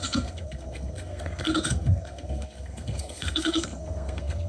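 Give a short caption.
Nigerian Dwarf doe licking her newborn kid clean: wet licking and rustling of the shavings-and-straw bedding.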